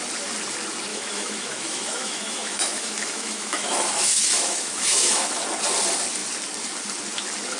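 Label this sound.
cooking pot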